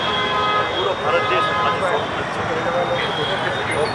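A man speaking continuously in a loud voice over a steady background of street traffic noise.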